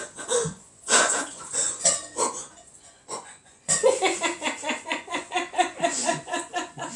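Sharp gasping breaths with some clatter of ice and a tumbler after ice water has been poured over a person's head, then, from about halfway, a long run of rhythmic laughter.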